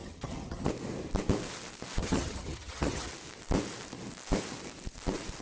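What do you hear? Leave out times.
Aerial fireworks going off.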